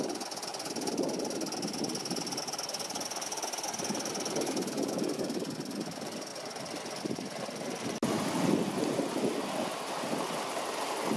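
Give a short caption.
Gauge 1 live steam model locomotive running, with a steady hiss and irregular puffs of exhaust.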